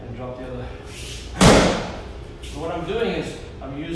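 A single hard punch landing on a handheld padded strike shield: one sharp, loud thud about one and a half seconds in.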